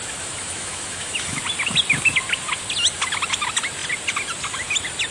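Olive-winged bulbuls calling: a rapid run of short, quick-gliding chirps and whistles, starting about a second in and continuing densely.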